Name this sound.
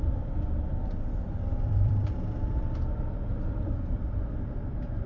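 minibus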